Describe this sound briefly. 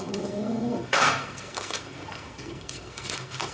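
A kitten growling low while it wrestles and bites a sock, in two drawn-out spells.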